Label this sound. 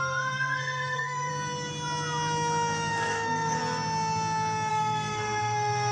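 siren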